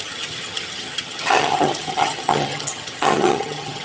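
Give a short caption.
Besan-battered papaya pakoras deep-frying in hot oil in a kadai, a steady sizzle.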